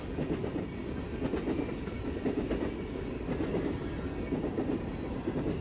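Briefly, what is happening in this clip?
Freight train of coal gondolas rolling past close by, steel wheels clacking rhythmically over the rail joints. The sound dips just after the locomotive goes by.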